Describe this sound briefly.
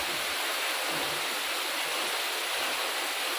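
Heavy rain pouring steadily onto garden plants and paving, a dense, even hiss that holds at the same level throughout.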